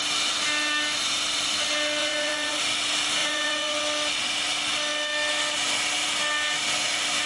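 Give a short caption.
CNC router spindle running with a steady whine while its carving bit cuts a relief pattern into a wooden board. The cutting noise comes and goes in strength as the bit moves through the wood.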